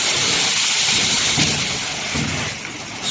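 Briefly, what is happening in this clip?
Automatic plastic vacuum forming and trimming line running.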